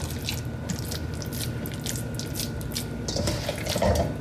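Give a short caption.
Hands pressing and patting a raw ground-beef meatloaf mixture into a baking dish.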